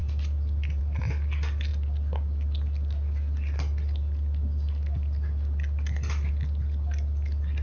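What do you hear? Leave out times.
Domestic cat chewing crunchy cat treats: a scatter of small, crisp crunches.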